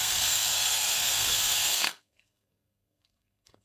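DeWalt XR cordless drill running at a steady speed, a drill bit reaming out the body-clip hole in a plastic RPM shock tower mount; the drill cuts off about halfway through.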